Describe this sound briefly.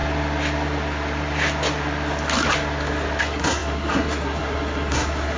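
Vinyl roof covering being pulled back by hand from the glued roof to be repositioned, in several short rustling, peeling noises over a steady low hum.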